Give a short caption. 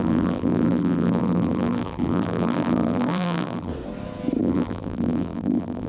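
Dirt bike engine revving up and down under constant throttle changes while riding a steep, rocky trail.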